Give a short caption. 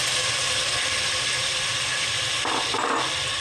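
Chopped onion sizzling in hot oil in a steel pot, just tipped in: a steady hiss.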